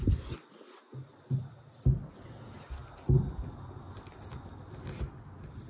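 Hands working the straps and buckles of a cloth buckle dressing frame: fabric rustling, with a few soft bumps as the buckles and wooden frame are handled, the loudest a little after three seconds in.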